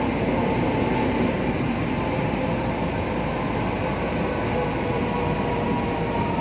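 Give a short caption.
Metro rail car heard from inside while running: a steady rumble of wheels on track.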